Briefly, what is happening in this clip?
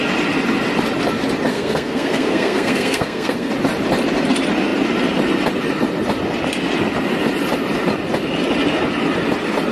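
Passenger coaches of a steam-hauled train running through a station without stopping, their wheels clicking steadily over the rail joints.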